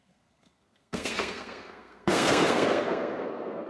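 A 2-inch aerial firework shell is fired from its mortar tube about a second in, with a sharp launch bang. About a second later the shell bursts in the sky with a louder boom, which fades away slowly over the next two seconds.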